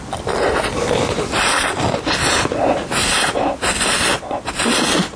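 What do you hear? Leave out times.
Close-miked eating sounds: slurping chocolate dip straight from a snack cup and chewing, in a string of short, wet, breathy bursts.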